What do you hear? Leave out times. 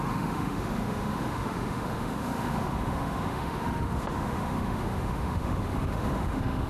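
Motorcycle ride through city traffic, heard from the bike: the engine and road noise run steadily under a heavy low rumble.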